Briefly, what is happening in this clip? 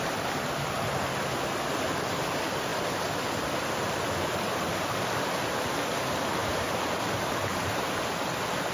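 A rocky mountain creek rushing over small rapids and ledges.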